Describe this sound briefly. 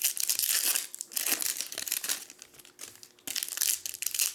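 Foil trading-card pack wrappers crinkling as they are opened and handled, in repeated bursts with short pauses between.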